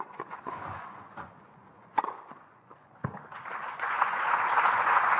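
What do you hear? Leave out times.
Tennis rallies: a ball struck by rackets in sharp, spaced hits.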